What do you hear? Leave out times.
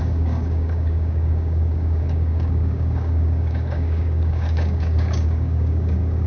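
Backhoe loader's diesel engine running steadily with a deep, even drone. A few sharp knocks come through over it.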